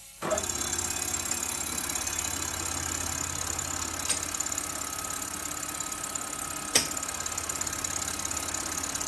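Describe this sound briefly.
A milling machine's spindle running with a 5/16 in end mill cutting through 5 mm steel angle: a steady machining whine with several fixed tones.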